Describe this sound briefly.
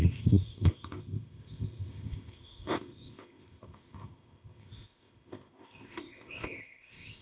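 Onion layers being pulled apart by hand, with occasional crisp snaps, under small birds chirping and singing.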